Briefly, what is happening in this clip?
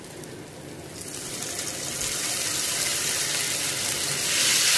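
Ghewar batter frying in hot ghee in a kadhai.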